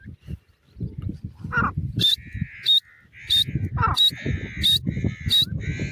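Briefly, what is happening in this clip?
Grey francolins calling.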